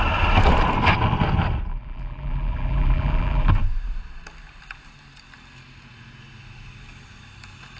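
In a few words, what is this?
motorcycle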